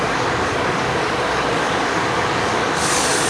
stuttgart, viewing platform of main station
On the viewing platform of the railway station tower.
Stuttgart, Deutschland, 15 August 2011